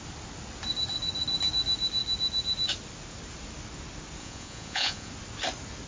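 Canon DSLR's self-timer beeping rapidly for about two seconds, then the shutter firing a long exposure, heard as two sharp clicks near the end.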